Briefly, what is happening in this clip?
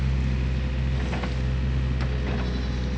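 Excavator's diesel engine running steadily.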